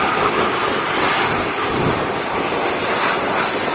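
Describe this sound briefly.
Airbus A320 jet airliner on final approach to land, its engines giving a steady rushing noise.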